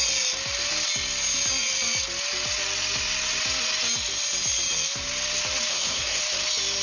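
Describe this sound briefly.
Handheld power tool grinding down the long nose of a knife blade to lighten it. Its motor tone dips in pitch and recovers again and again as it is pressed into the work, over a steady grinding hiss.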